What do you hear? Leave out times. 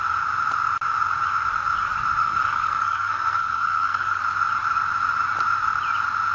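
Massed chorus of 17-year periodical cicadas (Brood XIII) calling from the trees: one steady, unbroken shrill drone at a single pitch, with faint short chirps scattered above it.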